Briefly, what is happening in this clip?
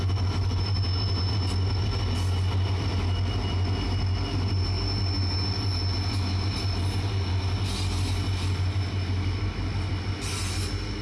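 A WDP4B diesel locomotive's engine drones loudly as it passes close, over the rumble of coaches and a steady high wheel squeal.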